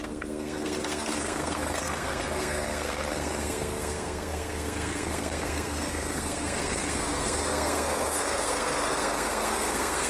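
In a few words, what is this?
helicopter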